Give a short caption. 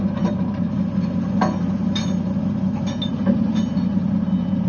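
Truck engine running steadily to drive a truck-mounted crane's hydraulics while concrete well rings are unloaded.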